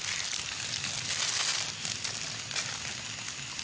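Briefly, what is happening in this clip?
Plastic bag of coarse salt crinkling and rustling as it is handled over a bucket of water, with a few sharp crackles.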